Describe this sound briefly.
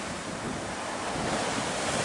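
Gale-force wind battering the microphone over storm-surge waves breaking against the sea wall and seawater rushing across the seafront road.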